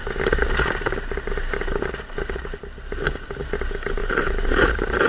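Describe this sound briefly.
Honda NC750X parallel-twin engine running at low speed off-road, overlaid with frequent small knocks and rattles from the rough dirt track.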